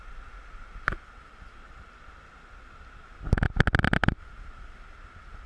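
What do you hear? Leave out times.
Steady rushing of a flooded whitewater river through rapids, with low wind rumble on the microphone. A few sharp clicks come late on.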